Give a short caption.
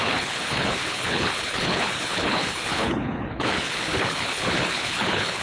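BM-21 Grad multiple rocket launcher firing a salvo.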